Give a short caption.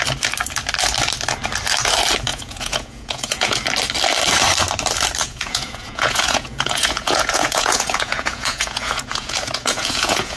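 Foil wrapper of a Panini Prizm basketball hanger pack crinkling and tearing as it is pulled open by hand.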